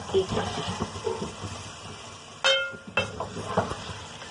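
A spoon stirring cooked pasta in an aluminium pot, with soft scraping and squishing. About two and a half seconds in, the spoon knocks sharply against the pot and the metal rings briefly, followed by a lighter knock.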